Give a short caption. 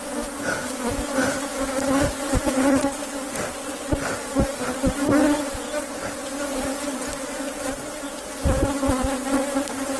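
Agitated honeybees buzzing around an opened hive in a steady, dense hum; the bees are defensive and attacking.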